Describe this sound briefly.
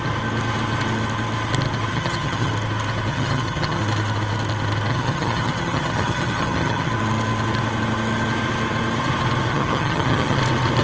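Motorcycle engine running steadily while riding at cruising speed, heard from the bike itself over a steady rushing hiss.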